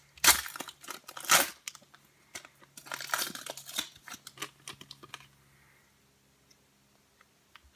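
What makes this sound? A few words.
card pack wrapper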